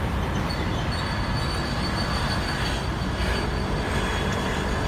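Road traffic on a wide city street: a steady rumble of engines and tyres, with a thin high-pitched whine that comes in about half a second in and fades a few seconds later.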